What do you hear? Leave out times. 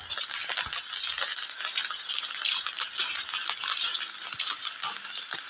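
Footsteps in rubber flip-flops on a concrete road.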